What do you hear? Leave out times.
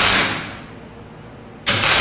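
Electric arc welding on a steel frame.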